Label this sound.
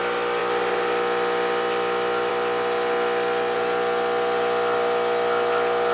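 espresso machine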